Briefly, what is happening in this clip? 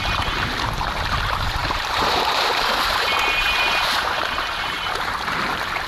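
Many fish churning and splashing at the surface of a crowded fish tank: a steady wash of disturbed water with several louder surges of splashing.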